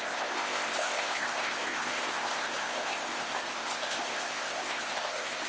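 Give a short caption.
Running water of a small stream, a steady, even rush with no let-up.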